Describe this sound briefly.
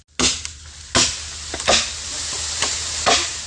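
Repeated chopping with a blade.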